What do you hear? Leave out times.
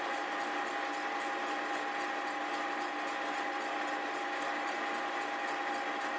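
Milling machine's face cutter taking a slow, light skim cut across the deck of a cast-iron Willys F-head engine block: a loud, steady metallic whine with a rapid, even ticking of the cutter's strikes.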